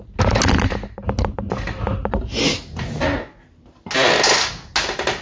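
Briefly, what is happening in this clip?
Small metal clicks and taps with handling rustle: a silver dollar ring blank, with its centre punched out, and the small punched-out disc being put down and moved about on a workbench.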